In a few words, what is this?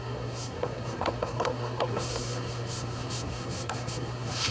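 factory ambience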